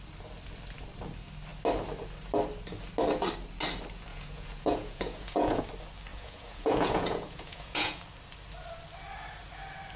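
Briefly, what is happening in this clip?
Steel spatula scraping and knocking against a hammered aluminium kadai as sliced onions are stirred, about a dozen sharp, irregular strokes, over a faint steady sizzle of onions frying in oil.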